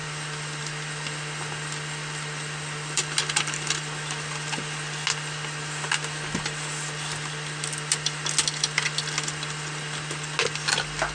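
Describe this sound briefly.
Scattered sharp metallic clicks and taps of a soldering iron and pliers on the amplifier's circuit board while desoldering old output capacitors, over a steady low hum.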